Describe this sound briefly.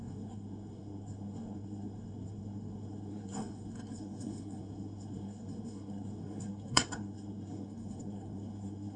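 Scattered clicks and knocks of kitchen utensils and dishes on a countertop.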